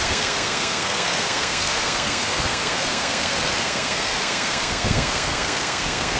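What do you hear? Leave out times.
River in full flood pouring over small waterfalls: a steady, loud rush of water, with a few brief low thumps.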